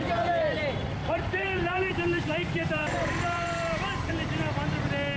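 A group of men shouting protest slogans together while marching, their repeated shouts rising and falling, with street traffic underneath.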